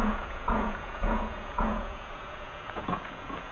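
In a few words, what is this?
steam locomotive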